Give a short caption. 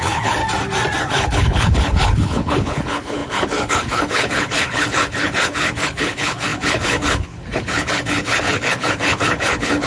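Hand saw cutting through pallet wood with quick, even back-and-forth strokes.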